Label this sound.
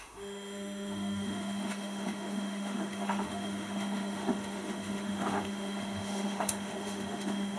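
washing machine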